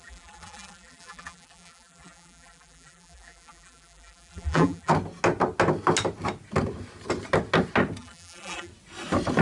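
A quick, irregular run of sharp wooden knocks and clacks, about three a second, from about four and a half seconds in until near the end: the walnut case and fittings of a George Woods reed organ being handled.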